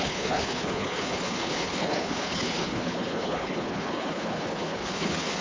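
Steady running of vehicle engines and street traffic, with faint, indistinct voices.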